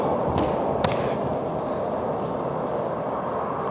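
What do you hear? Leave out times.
A steady rushing, rumbling noise.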